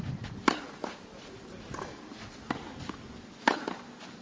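Tennis balls being hit with rackets and bouncing on a clay court in a practice rally: a string of sharp pops about every half to one second, the loudest shortly after the start and again about three and a half seconds in.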